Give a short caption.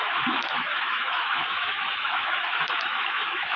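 Shallow mountain stream rushing and burbling over rocks, a steady even wash of water. A few faint clicks are heard over it.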